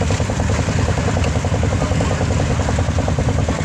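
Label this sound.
ATV engine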